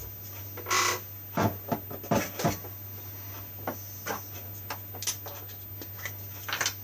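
Small clicks and knocks of paint pots and a brush being handled on a paint palette while paint is mixed. A brief rustle comes about a second in, a few sharper knocks follow, then scattered light ticks, all over a low steady hum.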